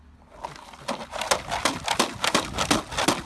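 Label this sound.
puppies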